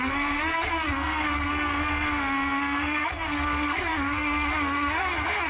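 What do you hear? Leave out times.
Nitro (glow-fuel) engine of a radio-controlled model boat, heard from on board, running at speed with its pitch rising and falling over and over as the throttle is worked through turns.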